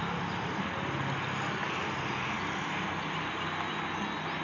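Steady outdoor background noise with a low rumble, like wind and engine noise on a field microphone; no distinct events stand out.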